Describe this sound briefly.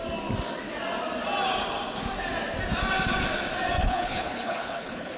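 Hall ambience at an amateur boxing bout: indistinct shouting voices from the spectators and corners.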